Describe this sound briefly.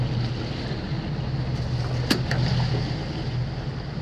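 Boat engine running with a steady low hum.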